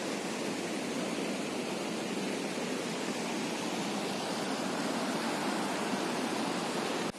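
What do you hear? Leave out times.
Floodwater pouring over a weir and rushing through flooded ground.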